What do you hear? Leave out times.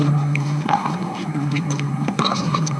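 Pickleball rally.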